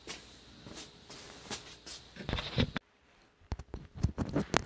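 Handling noise: scattered knocks and rustling for about three seconds, then, after an abrupt cut to a quieter background, a run of sharp clicks as fingers handle a thin wire close to the microphone.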